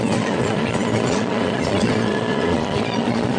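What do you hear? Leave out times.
Inside a moving bus.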